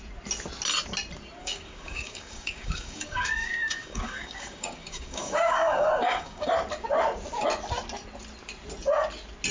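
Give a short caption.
Spoons and forks clinking and tapping on ceramic plates while eating, in scattered sharp clicks.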